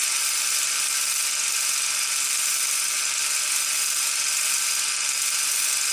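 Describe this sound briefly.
Steady hiss with a faint, even hum underneath and nothing else happening: background noise under a silent film transfer.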